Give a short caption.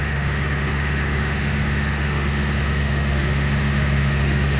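Engine of a 50-horsepower paddy-field boat tractor running steadily as it drives through the field, growing slowly louder as it approaches.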